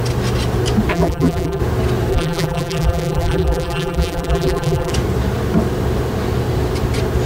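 Kitchen knife paring the skin off a green breadfruit: faint, irregular scratchy cuts and ticks, with a couple of small knocks, over a steady low hum.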